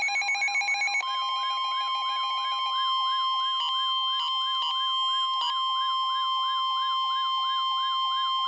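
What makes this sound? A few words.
weather radio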